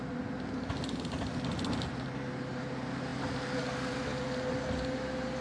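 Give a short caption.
Engine hum and road noise inside a moving vehicle at highway speed.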